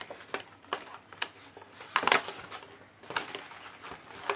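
Clear plastic blister packaging crinkling and crackling as hands grip and pull at it, in irregular sharp crackles, loudest a little after two seconds in.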